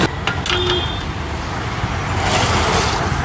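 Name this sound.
motorbike engine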